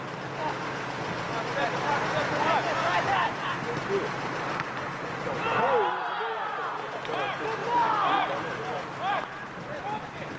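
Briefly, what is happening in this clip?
Live football match sound: players and spectators shouting and calling out.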